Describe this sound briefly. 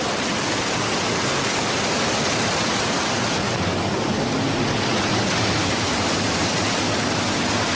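Muddy mountain torrent rushing and cascading between boulders: a loud, steady roar of white water.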